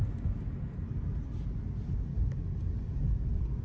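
Road and engine noise of a moving car heard from inside the cabin: a steady low rumble.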